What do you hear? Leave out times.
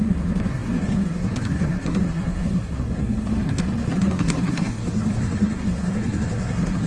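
Small boat's outboard motor running steadily at slow trolling speed.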